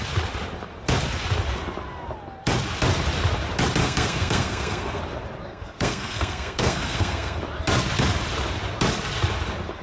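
Kerala temple-festival fireworks (vedikkettu) going off: more than a dozen loud explosive bangs at irregular intervals, some in quick succession, each trailing off.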